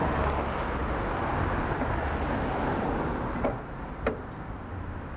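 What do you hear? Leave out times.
Steady rumble and wind noise picked up by a bicycle-mounted camera while riding, with road traffic passing.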